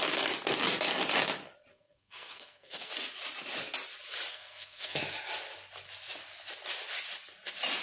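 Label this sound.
packaging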